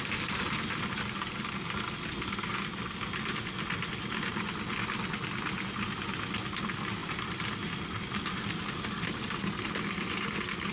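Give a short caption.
Model trains running on the layout's track.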